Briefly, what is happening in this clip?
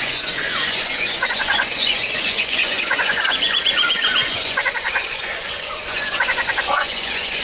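Frogs croaking.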